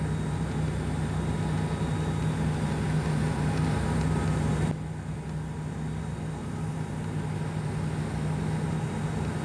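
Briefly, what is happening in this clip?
Cabin noise of an ATR 72-200 turboprop on final approach.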